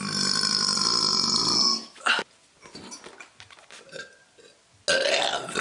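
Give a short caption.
A woman burping into the neck of a latex balloon to inflate it: two long burps.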